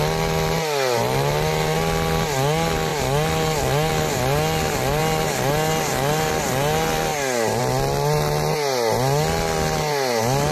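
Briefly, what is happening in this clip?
Stihl MS 382 two-stroke chainsaw ripping lengthwise through a log, its engine speed rising and falling in quick repeated surges as it cuts.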